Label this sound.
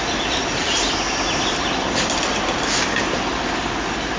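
cleaning rod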